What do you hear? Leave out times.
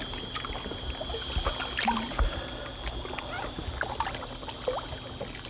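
Water sloshing around a small fishing boat while a hooked pike is played at the surface alongside.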